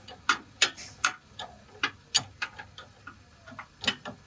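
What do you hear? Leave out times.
Ratchet wrench clicking in short, irregular runs as it works the nut of a front stabilizer bar end link.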